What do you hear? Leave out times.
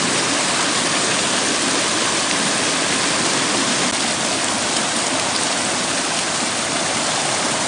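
Mountain stream rushing steadily.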